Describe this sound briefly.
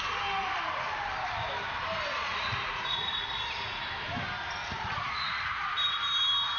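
Busy sports-hall din: many voices talking and calling, with balls bouncing on the hardwood courts, all echoing in the big hall. Now and then short high-pitched tones cut through.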